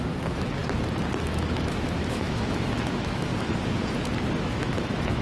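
Steady rain, an even hiss, with a few sharper single drop ticks.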